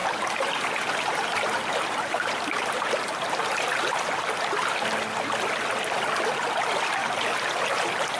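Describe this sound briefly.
Small waterfall splashing and trickling steadily, a continuous rush of falling water without pauses.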